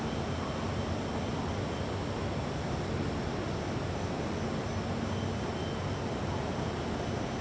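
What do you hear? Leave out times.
Steady, even roar of an underground metro station platform, with a low hum underneath that does not change.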